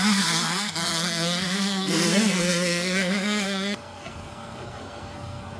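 Small 65cc two-stroke motocross bikes revving hard on the track, the engine note wavering up and down in pitch as the throttle is worked. About three and a half seconds in, the sound cuts off abruptly to a quieter steady hum.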